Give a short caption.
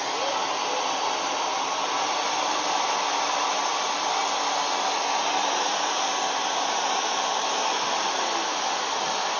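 Hand-held hair dryer running steadily, an even rush of blown air with a steady whine under it.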